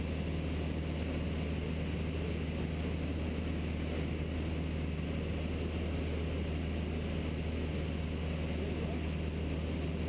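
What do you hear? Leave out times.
Light single-engine propeller plane's piston engine and propeller droning steadily in flight, heard from inside the cockpit.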